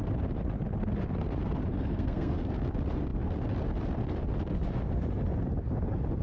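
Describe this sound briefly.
Strong wind buffeting the microphone with the rumble of a fast-moving train, a loud, steady rush with no break.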